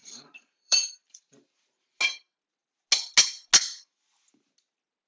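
A hammer striking metal in sharp, ringing clinks: one about a second in, another just after two seconds, then three quick blows close together a little past three seconds.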